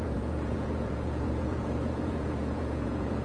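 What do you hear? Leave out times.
2002 Bard 3-ton wall-mounted heat pump running in heat mode: a steady low hum from the compressor under the even air noise of its fan.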